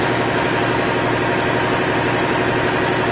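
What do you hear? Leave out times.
Steady mechanical drone of the blower pressurizing one side of a steel storm-shelter door in a pressure test, with the door loaded near the test's peak pressure.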